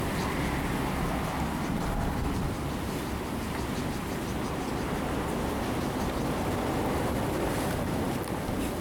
大鳥村, Dawu Township - the waves
In the lounge area, Sound of the waves, The weather is very hot
Zoom H2n MS +XY
Taitung County, Taiwan